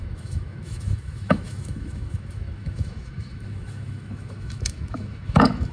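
A few sharp knocks: a light one about a second in, then two loud ones half a second apart near the end.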